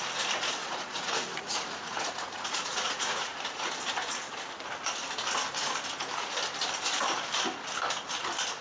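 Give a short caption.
Several Airedale Terriers eating dry kibble from stainless steel bowls: a dense, irregular run of crunching and chewing, with the metal bowls clinking and rattling as the dogs push into them.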